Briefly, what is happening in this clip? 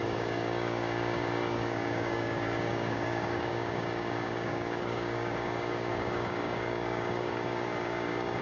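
Bullit Hero 125 motorcycle's single-cylinder 125 cc engine running at a steady cruising pace while the bike rides along.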